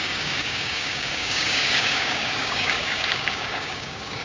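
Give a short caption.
Water poured from a steel jug into a large aluminium pot of mutton browned in hot ghee, running in as a steady rush.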